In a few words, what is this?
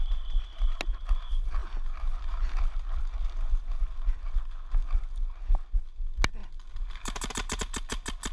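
paintball gun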